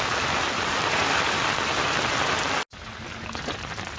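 Heavy rain pouring down, a dense steady hiss. It cuts off suddenly about three seconds in, and lighter rain follows.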